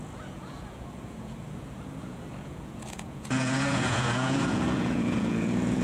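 Vintage off-road motorcycle engine: a low background hum at first, then from about two thirds of the way in the engine runs loud and close at fairly steady revs.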